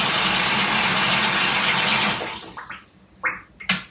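Bathroom sink faucet running steadily, then turned off about two-thirds of the way through. A few short, quieter sounds and a sharp click follow near the end.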